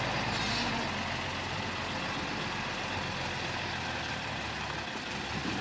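Heavy dump truck's diesel engine running steadily at low revs as the truck moves slowly, with a short hiss about a second in.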